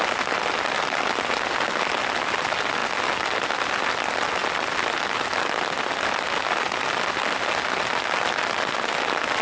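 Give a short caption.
Heavy rain falling steadily.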